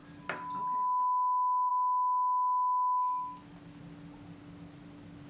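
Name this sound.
test tone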